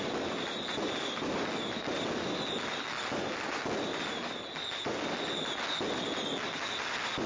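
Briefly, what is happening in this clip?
Strings of firecrackers going off: a dense, continuous crackle of rapid pops that runs without a break.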